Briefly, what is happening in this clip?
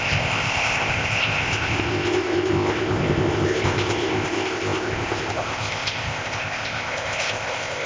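Steady flash-storm rain falling on a backyard garden and patio.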